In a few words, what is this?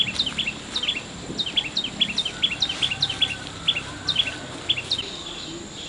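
bird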